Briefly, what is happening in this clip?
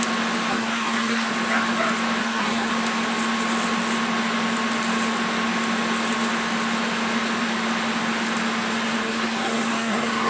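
TIG welding arc from a Lincoln TIG200 Square Wave, a steady electric buzz and hiss through one long continuous weld pass made with a 3/32-inch 2% lanthanated tungsten electrode.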